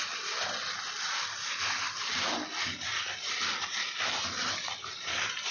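Raw chicken wings being mixed into a wet marinade of egg, lemon juice, grated garlic and tapioca starch, with faint, irregular wet rubbing and stirring.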